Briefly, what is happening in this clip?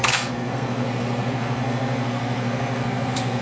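Metal tongs clicking and scraping against a stainless skillet as chicken wings are turned in sauce: scattered sharp clinks, most of them in the first two-thirds.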